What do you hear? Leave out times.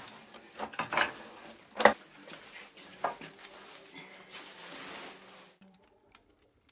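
Embers and ash being raked across the floor of a wood-fired bread oven with a long wooden-handled scraper: irregular scraping and crackling with a few sharp knocks.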